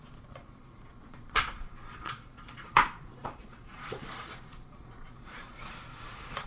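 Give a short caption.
Hands handling a cardboard box and sliding a wood-grain box out of it: cardboard rubbing and scraping, with a few sharp clicks and taps.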